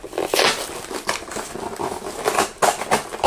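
Packaging being unwrapped by hand: irregular crinkling and rustling of wrapping, with a few sharper crackles, loudest about half a second in and again near the end.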